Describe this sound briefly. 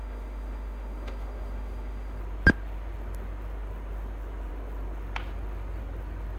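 Computer mouse clicking.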